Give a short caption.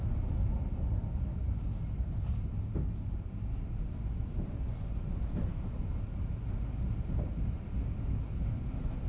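Moderus Beta MF15 AC tram running along the track: a steady low rumble of the moving tram, with a few faint knocks.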